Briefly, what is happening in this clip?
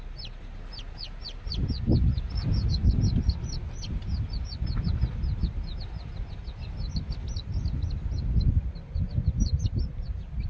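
A young chick peeping loudly and over and over.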